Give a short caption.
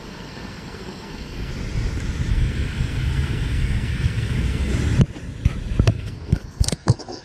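Low rumble of wind buffeting the microphone, swelling and fading.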